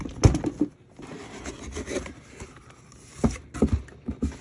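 Cardboard kit box being handled and its lid opened: rubbing and scraping of cardboard, with two knocks near the start and two more about three and a half seconds in.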